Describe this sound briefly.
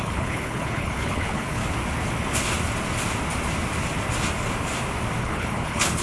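Steady rumble of a Renfe AVE S-102 (Talgo 350) high-speed train running at speed, heard from inside the passenger car.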